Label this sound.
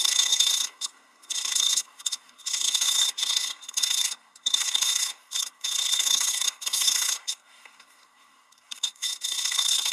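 hand file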